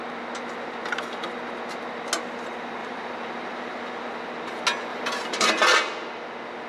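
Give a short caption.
Deutz three-cylinder diesel engine running at a steady idle, with a metal spanner clinking against its fittings in several short bursts.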